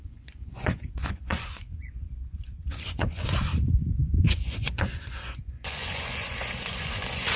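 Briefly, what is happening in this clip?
A knife slicing through a tomato onto a wooden cutting board, a few sharp taps.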